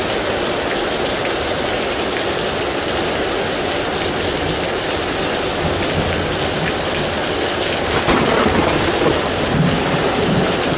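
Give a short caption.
Heavy rain falling steadily in a thunderstorm, with rumbles of thunder.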